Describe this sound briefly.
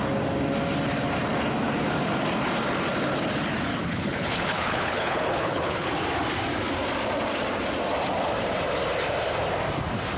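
A Boeing 737-900ER's CFM56-7B turbofans on final approach: a loud, steady jet rumble. Whining tones in it glide down.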